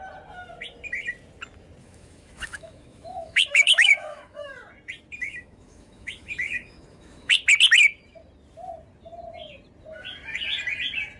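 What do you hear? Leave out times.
Red-whiskered bulbul singing.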